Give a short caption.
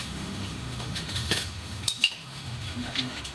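Clinking and clatter of plates and serving spoons, a handful of sharp clinks scattered over a low steady background.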